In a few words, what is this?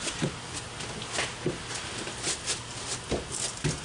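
hands handling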